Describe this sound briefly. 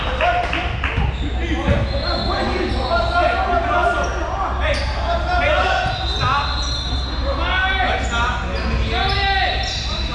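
Basketball game sounds in a large echoing gym: a ball bouncing on the hardwood court, sneakers giving short high squeaks, and players and spectators calling out.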